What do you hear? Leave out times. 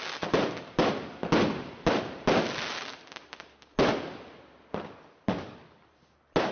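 Consumer fireworks going off: a dense, rapid run of bangs from shots launching and bursting overhead, with crackle between them.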